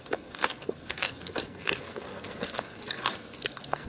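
Close-up mouth noises: an irregular run of wet clicks and crunches, like chewing right at the microphone.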